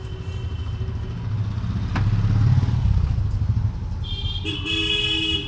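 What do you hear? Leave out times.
Street traffic: motor vehicle engines running as a steady low rumble.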